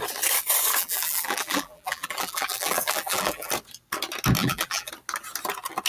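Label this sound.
plastic packaging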